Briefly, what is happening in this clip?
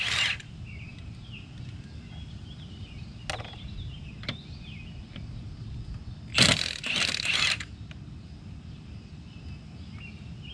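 Scattered knocks and clanks from hand tools at a car's front wheel, about ten of them, a few in quick pairs, over a steady low outdoor hum.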